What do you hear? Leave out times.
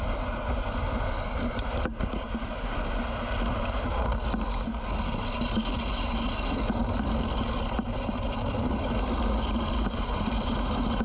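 Dog sled travelling along a packed snow trail: a steady rushing noise of the runners sliding over the snow, mixed with wind on the microphone.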